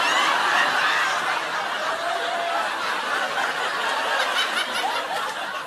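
A large live audience laughing at a stand-up comedy punchline, swelling about half a second in and slowly dying down.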